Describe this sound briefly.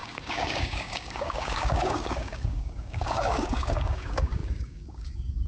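Water splashing and sloshing as a netted fish trap is pulled up out of a shallow, grassy pool.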